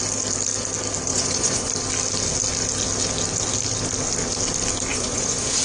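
Paneer and boiled potato cubes sizzling and crackling in hot oil in a frying pan, getting louder toward the end as more pieces go in.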